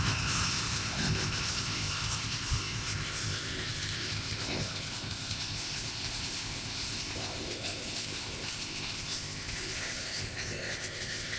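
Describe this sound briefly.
Automatic submerged arc welding machine running a weld under flux: a steady electrical hum with a whir from the carriage and wire feed, and a few faint ticks.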